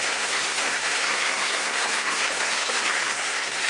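Large studio audience applauding: steady, dense clapping.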